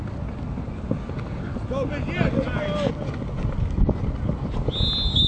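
Distant shouting of players on a flag football field, then a steady high whistle for about a second near the end, a referee's whistle stopping the play.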